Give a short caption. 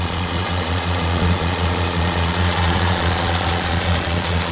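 Kubota R1-551 rice combine harvester running steadily at working speed as it cuts rice: a loud diesel engine with a low, even pulsing throb under dense machine noise.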